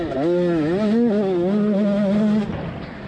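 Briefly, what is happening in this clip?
An 85cc two-stroke motocross bike engine held wide open, its revs repeatedly climbing and falling away through gear changes and off-throttle moments, over a steady rush of wind on the helmet camera.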